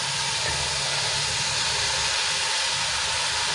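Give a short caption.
Strands of gram-flour sev dough frying in hot oil in a kadai: a steady sizzle.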